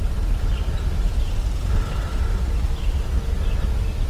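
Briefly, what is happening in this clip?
Winter woodland ambience.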